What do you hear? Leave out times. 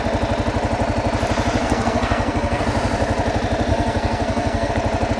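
2009 Kawasaki KLR 650's single-cylinder engine idling steadily with an even pulse while the bike stands at a red light.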